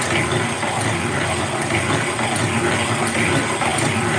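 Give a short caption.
Hand-cranked circular sock knitting machine being cranked round steadily, knitting rows.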